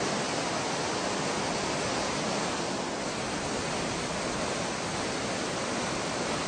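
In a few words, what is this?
floodwater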